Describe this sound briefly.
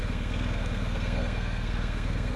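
BMW R 1250 GS Adventure's boxer-twin engine running as the motorcycle rolls slowly, a steady low rumble with some wind on the microphone.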